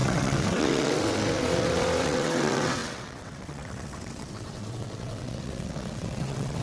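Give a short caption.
Loud, steady racing-engine noise from drag cars running at the track.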